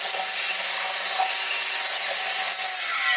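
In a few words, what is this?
power tool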